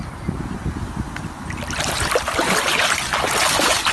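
Wind rumbling on the microphone, joined about halfway through by a close, crackling rustle.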